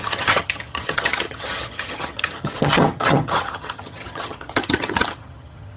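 White butcher paper crinkling and rustling as it is unfolded by hand, with a louder crackle about three seconds in; the rustling stops near the end.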